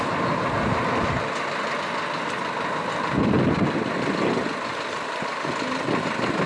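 Solis 90 tractor engine running as it tows a Keenan diet feeder, with a louder burst of noise about three and a half seconds in.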